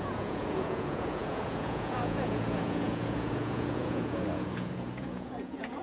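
Steady rumble of road traffic, with a vehicle engine's low hum joining about halfway through, under indistinct voices.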